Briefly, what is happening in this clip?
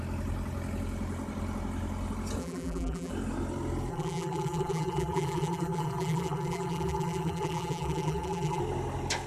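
Engine of a truck-mounted crane running steadily.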